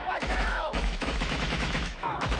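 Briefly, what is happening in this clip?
Dense, continuous automatic gunfire of a film battle scene: machine guns and rifles firing over one another, with men shouting over it several times.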